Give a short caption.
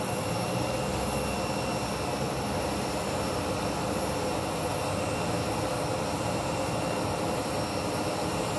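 Turbojet engine, taken from a T-39 trainer aircraft, running steadily in a stationary jet funny car: a loud roar with a high turbine whine.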